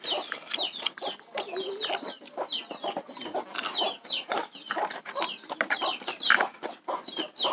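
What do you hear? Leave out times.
Chickens clucking, with rapid high peeping that goes on throughout, over close sharp clicks from chewing and a spoon on a plastic bowl.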